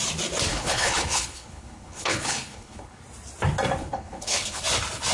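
A knife cutting through a head of cabbage on a wooden cutting board: a series of short cuts and knocks at irregular intervals, as the cabbage is roughly chopped.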